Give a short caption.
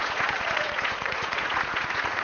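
Audience applauding.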